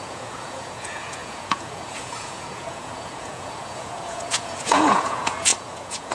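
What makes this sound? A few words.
tennis racket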